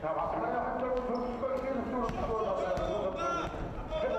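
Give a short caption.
Basketball bouncing and being dribbled on a hardwood gym floor, under near-constant shouting and talking voices from players and spectators.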